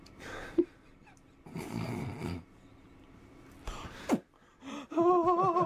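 Two men laughing: a few breathy, wheezy bursts of laughter, then near the end a loud, high, wavering 'ha-ha-ha' laugh.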